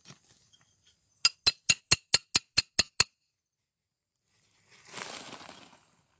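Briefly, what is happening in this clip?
Flat steel bar striking rock, giving sharp ringing clinks in quick runs: four.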